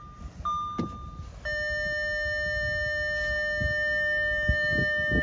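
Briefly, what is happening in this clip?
Audi A6's instrument-cluster warning chime with the ignition on and the engine not running.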